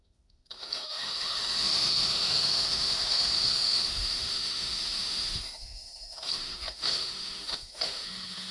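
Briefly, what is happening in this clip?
Friction-drive e-bike motor spinning the bicycle's rear tyre with the wheel off the ground, a high whine that starts and cuts off again and again as the throttle is worked on and off.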